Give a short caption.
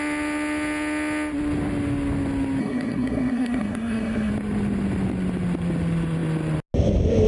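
An intro sound.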